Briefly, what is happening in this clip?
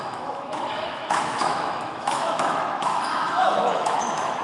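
A small rubber handball slapped by hand and smacking off the front wall and floor again and again during a rally, the hits coming at an irregular pace and ringing in a large indoor hall. Voices call and talk alongside the hits.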